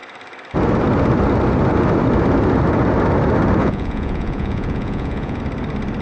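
Ocean surf with wind noise, starting abruptly about half a second in and dropping to a quieter level about halfway through.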